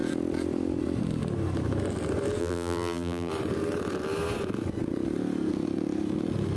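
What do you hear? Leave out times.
Small 50cc dirt bike engines running hard in a group, a steady buzz whose pitch drops and climbs back again several times as the throttle is closed and reopened.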